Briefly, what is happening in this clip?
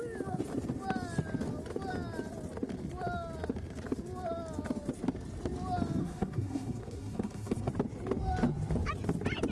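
Alpine slide sled running fast down its track with a continuous clattering rumble.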